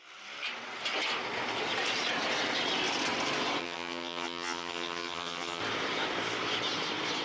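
Outdoor street ambience: after a brief silence near the start, a steady wash of background noise with a low hum and many short, high chirps.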